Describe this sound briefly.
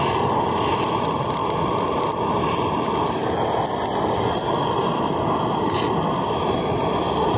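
Handheld gas torch burning steadily as its flame heats a copper pipe joint.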